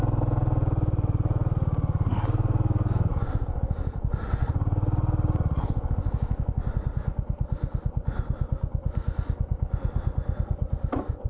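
Royal Enfield Meteor 350's single-cylinder engine running with a steady pulsing beat, easing off a little about five and a half seconds in.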